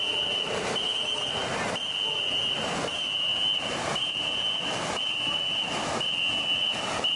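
Racing boat crew paddling in unison: a whistle sounds a short, even blast about once a second to set the stroke, and the paddles splash through the water in time between the blasts.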